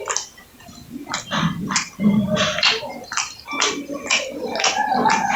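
A person eating close to the microphone: soft, irregular clicks and smacks of chewing, a few each second.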